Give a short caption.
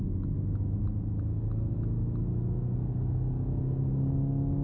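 F56 Mini Cooper S's turbocharged four-cylinder engine heard from inside the cabin at highway speed, over steady road and tyre rumble.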